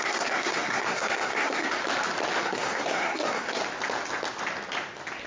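An audience applauding, many hands clapping together, dying away over the last second or so.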